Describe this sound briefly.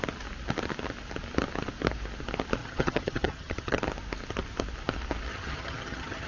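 Steady rain falling.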